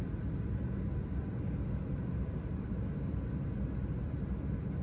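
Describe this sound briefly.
Airliner cabin noise in flight: the steady low rumble of the engines and airflow, heard from inside the cabin.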